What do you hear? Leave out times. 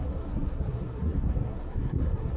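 Steady low drone of a car ferry's machinery, with a constant hum.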